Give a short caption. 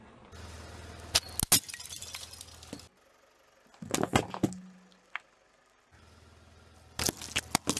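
A car tyre rolling over and crushing small objects such as apples and plastic jelly cups.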